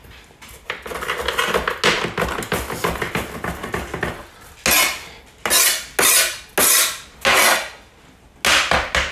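Kitchen knife chopping green onions: a run of quick small chops, then five or six louder, separate strokes in the second half.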